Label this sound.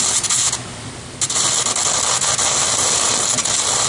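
hiss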